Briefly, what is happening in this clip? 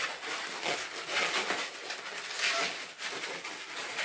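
Inflated 260 latex modelling balloon being twisted and wrapped around a pinch twist by hand: latex rubbing against latex in a run of uneven scrapes.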